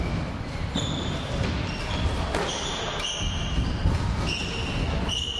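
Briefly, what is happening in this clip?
Football thudding off the floor and walls of an enclosed wooden-floored court, with a ringing echo. Players' sports shoes squeak sharply on the wooden floor about half a dozen times.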